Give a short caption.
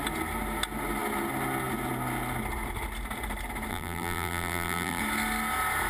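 Race car engine heard from inside the stripped, caged cabin at full racing pace, its pitch climbing and falling again and again through the gears.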